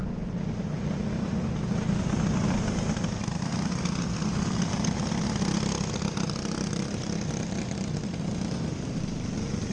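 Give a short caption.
Engines of several small winged dirt-track sprint cars running in a steady drone as the cars circle the track.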